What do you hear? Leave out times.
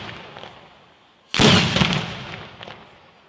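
Italian fireworks battery going off. First whistling, crackling effects with scattered pops.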